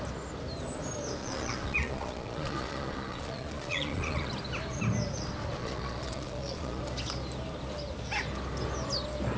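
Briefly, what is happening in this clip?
Small birds chirping and calling over quiet outdoor background sound, with many brief, scattered chirps.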